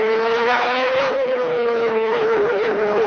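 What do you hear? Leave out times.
Onboard sound of a 1991 McLaren MP4/6 Formula 1 car's Honda V12 engine running at speed. Its pitch sags slightly.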